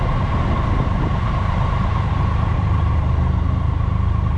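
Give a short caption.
Triumph Tiger 1200 three-cylinder motorcycle engine running at low speed.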